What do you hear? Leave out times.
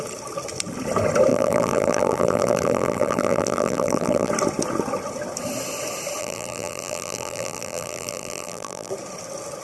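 Scuba diver breathing through a regulator underwater: a hissing inhale.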